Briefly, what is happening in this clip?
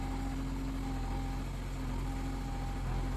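Diesel engines of farm tractors and a JCB 3DX backhoe loader running steadily.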